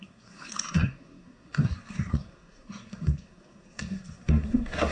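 Milk pouring from a plastic gallon jug into a blender jar onto banana and avocado, splashing in a series of short, uneven spurts, the loudest about four and a half seconds in.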